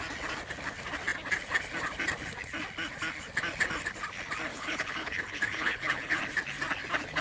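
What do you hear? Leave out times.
A large flock of mallards quacking and calling over one another in a dense, continuous chorus of short calls.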